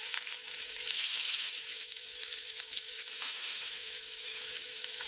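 Pieces of floured trout frying in hot corn oil in an open pan: a steady crackling sizzle throughout. A faint steady hum lies underneath.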